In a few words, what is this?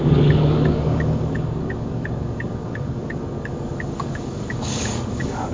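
turn signal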